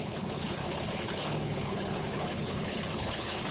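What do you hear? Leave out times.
Lifted Chevrolet mud truck's engine revved hard.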